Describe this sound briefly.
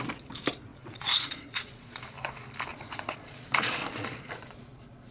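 Small metal tools and parts being handled and worked on a bench.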